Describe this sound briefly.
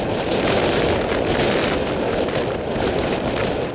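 Wind rushing over the microphone of a camera on a moving road bike, mixed with tyre noise on tarmac, swelling and easing with speed.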